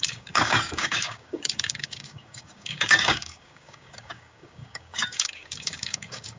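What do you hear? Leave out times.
Spray paint cans clinking and rattling as they are handled.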